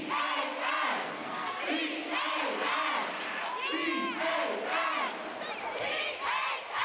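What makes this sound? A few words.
crowd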